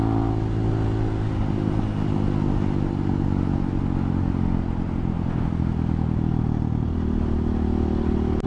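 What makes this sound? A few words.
motorcycle engine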